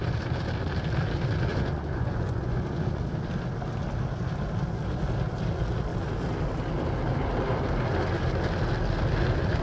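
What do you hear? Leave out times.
Automatic car wash heard from inside the car: water spraying and hissing against the windshield and roof.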